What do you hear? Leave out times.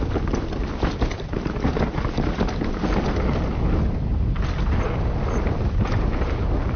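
Downhill mountain bike ridden fast down a dirt trail: wind buffeting the microphone, with the tyres rumbling over the ground and frequent knocks and rattles from the bike.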